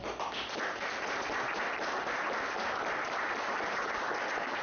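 Audience applauding: many people clapping at a steady, dense level.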